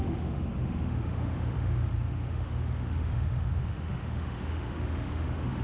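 Jet ski engine running steadily with a low drone, with water rushing under the hull and wind buffeting the microphone.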